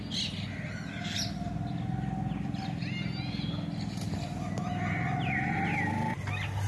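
Birds chirping in short calls several times, over a steady low hum that drops lower near the end.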